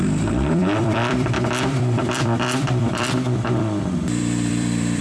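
Lifted Chrysler PT Cruiser's four-cylinder engine revving up and back down, with a run of sharp clicks over it in the middle. About four seconds in, it settles abruptly to a steady, lower running note.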